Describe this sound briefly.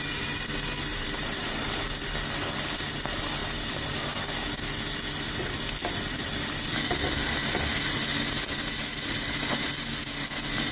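Hotteok (Korean filled yeast pancakes) sizzling as they fry in shallow oil in a nonstick pan.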